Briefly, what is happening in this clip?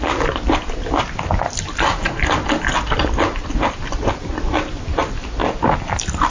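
Close-miked chewing of jajangmyeon, black-bean-sauce noodles: a steady run of wet chews and mouth clicks.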